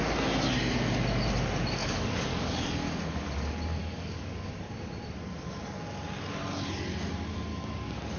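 Road traffic passing close by: a pickup and a small van drive past one after the other, engine and tyre noise loudest at first and easing off, then building again near the end as a heavier truck approaches.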